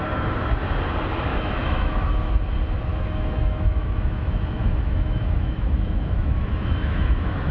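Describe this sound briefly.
Boeing 777-300ER's GE90 turbofan engines running at taxi power as the jet taxis: a steady rumble with a faint thin whine above it.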